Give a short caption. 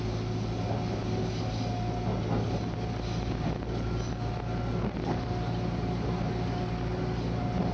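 Passenger train running, heard from inside a carriage: a steady drone with a held whine over it and scattered faint clicks from the rails.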